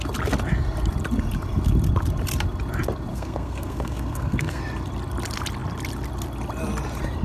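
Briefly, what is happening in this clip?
Small boat's engine running steadily while the boat lies stopped, with water sloshing against the hull and a couple of sharp knocks.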